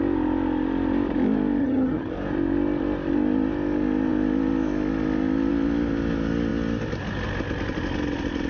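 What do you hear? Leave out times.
300 cc two-stroke enduro motorcycle being ridden off-road, its engine note rising and falling as the throttle opens and closes.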